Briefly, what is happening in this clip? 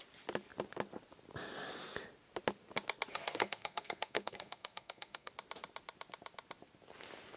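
Close handling noise of rustling and scattered knocks.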